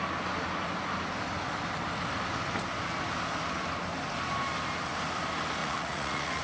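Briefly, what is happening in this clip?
Komatsu crawler bulldozer's diesel engine running steadily under load as it pushes a pile of dirt.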